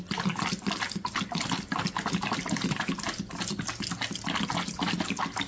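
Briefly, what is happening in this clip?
Soapy water and thick lather from a Fabuloso and dish-soap mix, squishing and crackling with many small wet clicks.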